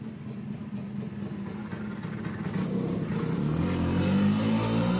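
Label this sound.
scooter engine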